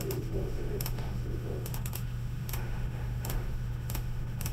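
Computer mouse and keyboard clicks: about ten sharp, faint clicks at irregular intervals.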